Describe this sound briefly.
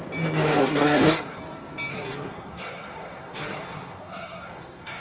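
Rio Grande Southern 41, a Baldwin 2-8-0 steam locomotive.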